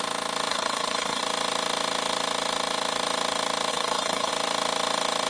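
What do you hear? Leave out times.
Electric vacuum pump for the brake booster running after the key is switched on, a steady motor-and-pump drone drawing vacuum.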